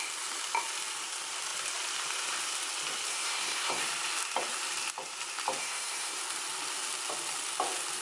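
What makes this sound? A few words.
frying food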